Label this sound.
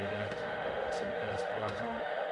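radio static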